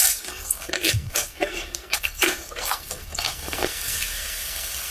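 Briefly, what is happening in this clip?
Close-miked crunching and chewing of a crisp fried dumpling with spicy noodles.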